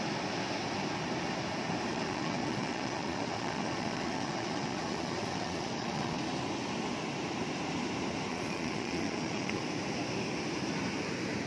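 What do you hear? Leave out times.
Muddy floodwater rushing over a road and down a river in spate, a steady unbroken rush of churning water.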